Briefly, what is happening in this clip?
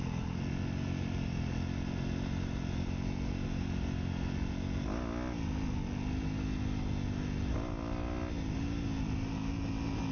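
Dirt bike engine running continuously, its pitch rising and falling several times as the throttle is opened and closed.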